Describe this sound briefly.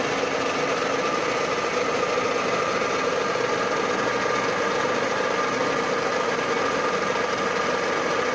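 A 16K20 screw-cutting lathe running steadily, its geared headstock and spinning chuck giving a loud, even whine.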